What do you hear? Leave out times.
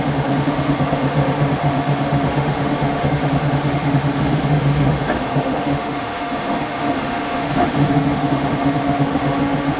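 Flashforge Adventurer 5M Pro 3D printer printing: its stepper motors hum and buzz as the print head moves, over the steady whir of its cooling fans.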